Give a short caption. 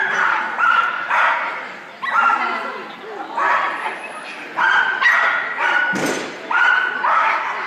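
Pumi barking and yipping repeatedly, in runs of quick barks with short pauses between the runs.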